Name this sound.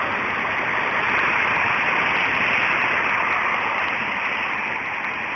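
road traffic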